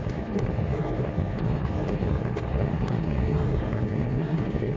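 Mercedes-Benz O405 city bus running, heard from inside: a steady diesel engine hum with a regular light tick about twice a second.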